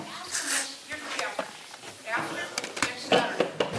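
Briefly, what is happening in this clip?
People talking in a room, the words indistinct.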